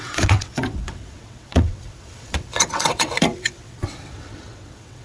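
Irregular clicks and clinks of small metal objects being handled and knocked together while rummaging for a brass Zippo lighter insert, with a cluster of clinks past the middle.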